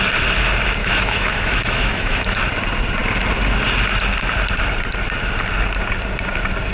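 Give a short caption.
Dirt bike running at low speed over a bumpy dirt path, heard from a helmet-mounted camera, with frequent sharp clicks and knocks from the rough ground.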